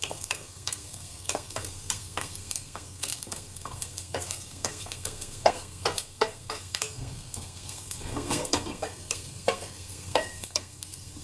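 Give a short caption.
Chopped coconut pieces sizzling as they roast in a nonstick kadai, stirred with a wooden spatula that clicks and scrapes against the pan many times. The coconut is being fried until lightly browned.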